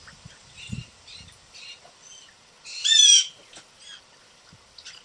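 Young blue jays calling: one loud, harsh call a little over halfway through, with fainter short bird calls before and after it.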